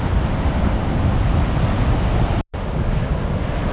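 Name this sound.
ocean waves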